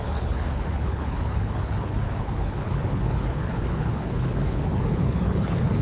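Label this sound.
cicada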